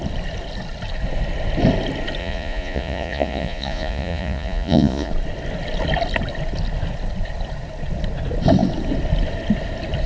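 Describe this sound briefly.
Underwater ambience picked up by a camera in a waterproof housing.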